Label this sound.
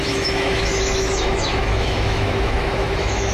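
straw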